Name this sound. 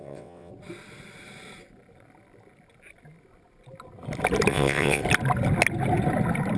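scuba bubbles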